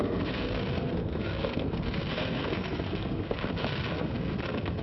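Steady wind buffeting the microphone on the deck of a passenger ship under way, over a low, even rumble, with no distinct firework bangs.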